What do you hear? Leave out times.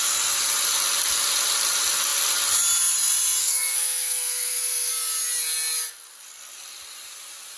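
Angle grinder with a thin cut-off wheel cutting through sheet steel, a steady high whine over a harsh hiss, as a patch panel for a car's radiator support is cut along its line.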